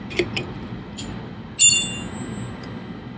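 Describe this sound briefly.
Small clicks and scrapes of a wrench and hands working the old horn's mounting bolt loose on a Yamaha WR250R.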